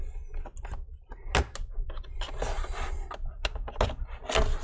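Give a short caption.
A pry tool scraping along the seam of a laptop's bottom cover, with several sharp snaps as the cover's retaining clips pop loose.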